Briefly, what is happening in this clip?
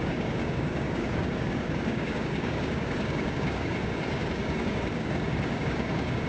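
British Rail Class 31 diesel locomotive standing and idling, its English Electric V12 diesel engine running steadily, with a thin high whine above the engine noise.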